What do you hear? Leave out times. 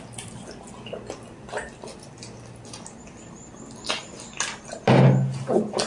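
Close-up wet eating sounds: chewing, lip smacks and fingers squelching into chicken curry, heard as scattered short clicks and snaps.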